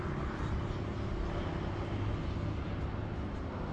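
Steady hum of road traffic with a low, uneven rumble underneath.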